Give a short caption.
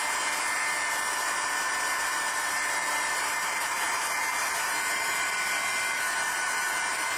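Steady airy whooshing of a small electric blower running without change, with a faint steady high tone in it.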